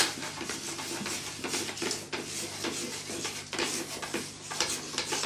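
Several people writing on handheld answer boards: irregular scratching pen strokes, with a sharper tap just after the start and another near the end, over a faint steady hum.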